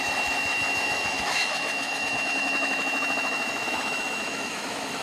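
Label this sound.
electric blower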